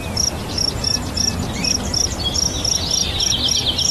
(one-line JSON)
{"date": "2022-06-07 16:15:00", "description": "Sounds of the Hardwood Creek Wildlife Management Area on an overcast summer day", "latitude": "45.23", "longitude": "-92.94", "altitude": "286", "timezone": "America/Chicago"}